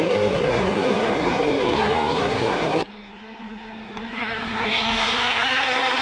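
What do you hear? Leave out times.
A grid of 100cc two-stroke racing kart engines being push-started and running together in a loud, dense blare.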